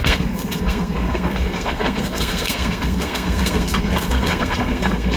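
Soft handling noises as raw canned cinnamon roll dough is pulled apart and set into a metal baking pan, with a sharp click soon after the start and a lighter click about two and a half seconds in.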